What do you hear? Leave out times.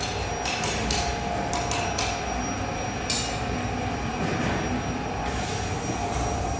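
Steady foundry din during a pour of molten metal into sand moulds: a constant machine drone with a steady hum, broken by scattered short clinks and crackles.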